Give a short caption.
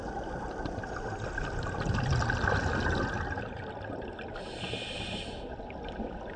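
Underwater bubbling and rushing of a helmet diver's exhaust air, swelling and fading with the breathing. Three short hissing bursts come through.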